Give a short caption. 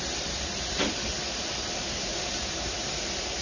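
Steam locomotive standing at the platform with steam hissing loudly and evenly.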